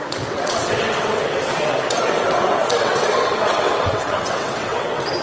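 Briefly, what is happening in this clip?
Celluloid table tennis balls clicking off bats and tables again and again, each hit a short sharp tick, some with a brief high ping, echoing in a large sports hall over background voices.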